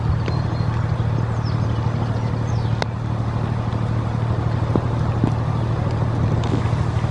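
Steady low engine drone, with scattered light knocks and one sharp click about two and a half seconds in.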